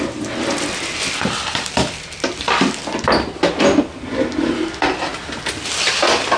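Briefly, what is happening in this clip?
Metal engine parts clinking and knocking as the transmission gear shafts and crankshaft are handled and seated by hand into a Honda Super Cub C90's aluminium crankcase half. The clicks and knocks come irregularly, some sharper and louder than others.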